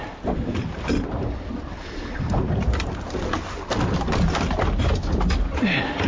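Irregular knocks, clacks and rustles of a landing net, a fishing rod and a freshly caught jewfish being handled on a boat's carpeted deck, over a low rumble. One sharper knock comes about half a second in.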